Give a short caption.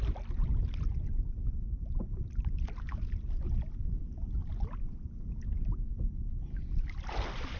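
Wind buffeting the microphone in a steady low rumble, with water splashing and sloshing in four bursts as a person wades chest-deep and works a fish trap under the surface.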